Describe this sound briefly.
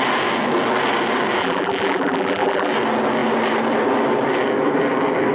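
Avro Vulcan's four Rolls-Royce Olympus turbojets roaring loud and steady as the bomber banks overhead and pulls up into a steep climb.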